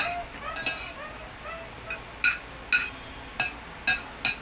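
Metal fork and spoon clinking and scraping against a ceramic plate while eating, about seven sharp separate clinks.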